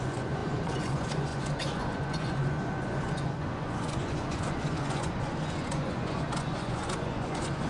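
Scattered light clicks and crackles as a thin, brittle pressed shrimp cracker sheet is peeled off a press plate and trimmed with a blade, over a steady background hum.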